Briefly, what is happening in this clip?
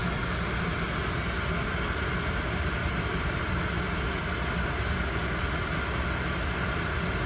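Steady rumble and hiss inside a car's cabin with the engine idling.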